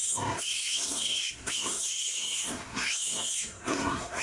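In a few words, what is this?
piglet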